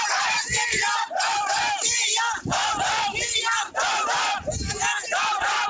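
A crowd of protesters shouting slogans together, loud and continuous, in repeated rising and falling calls with short breaks between them.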